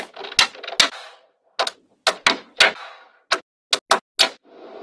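Small magnetic balls clicking sharply as they snap onto a magnetic-ball model, about a dozen irregular clicks, some in quick pairs. A soft rustle of balls shifting comes near the end.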